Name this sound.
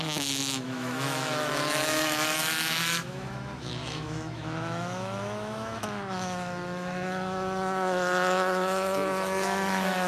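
race car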